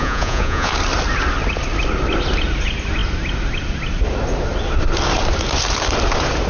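Footsteps crunching through dry leaf litter, loudest from about four and a half seconds in. In the quieter middle stretch an animal gives a rapid run of short, falling chirps, about four a second, for roughly two seconds.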